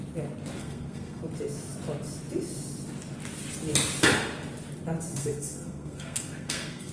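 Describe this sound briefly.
Metal scissors snipping through a paper pattern, a string of short crisp clicks.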